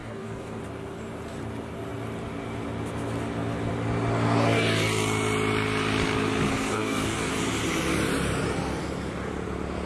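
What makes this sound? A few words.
motorbike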